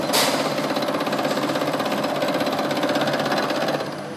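End mill on a vertical milling machine cutting across a workpiece: a steady, rapidly pulsing cutting sound over the machine's hum, with a brief sharp hiss about a third of a second in. The cutting sound drops off sharply about four seconds in.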